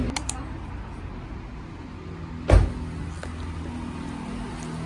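A car door shuts with one heavy thump about two and a half seconds in, over the steady low hum of an idling vehicle. Two short sharp clicks come near the start.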